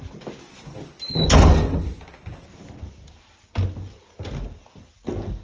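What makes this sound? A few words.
door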